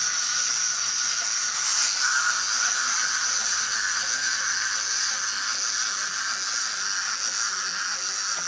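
Two plastic clockwork wind-up walking mechanisms whirring steadily as the toys walk.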